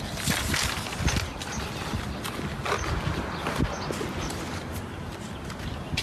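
Large spiral-bound chart paper pad being handled against a wall: a sheet turned and smoothed flat, with papery rustles and a few light knocks, the sharpest about three and a half seconds in.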